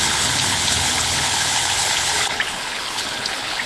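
Chakli deep-frying in hot oil: a steady sizzle with scattered small pops. About two and a half seconds in it drops to a quieter sizzle, as the chakli near the crunchy stage where the frying sound dies away.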